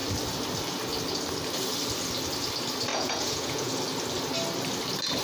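Oil and ghee with whole spices sizzling steadily in an aluminium pressure cooker, with a couple of brief clatters around the middle and near the end. The sizzle grows louder near the end as chopped onions are added to the hot oil.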